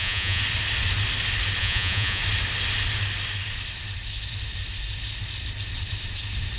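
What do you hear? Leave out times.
A motorcycle being ridden: engine noise and wind buffeting on the microphone, steady throughout.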